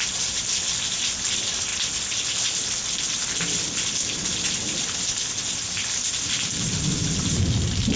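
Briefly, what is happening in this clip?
Steady rain falling and splashing on wet ground.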